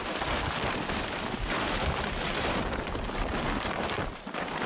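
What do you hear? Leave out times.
Plastic tarp crinkling and rustling as it is shaken out and spread over a shelter frame, in irregular crackly surges with a few sharper snaps.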